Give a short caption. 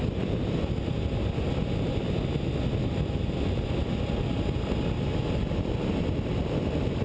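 Honda ST1300 motorcycle's V4 engine running at highway cruising speed under a steady rush of wind, its faint whine sliding up and down in pitch as the throttle changes through the curves.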